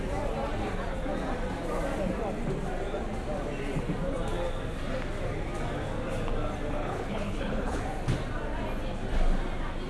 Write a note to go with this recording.
(binaural rec) walking around and recording at the municipal market in Santa Cruz de Tenerife.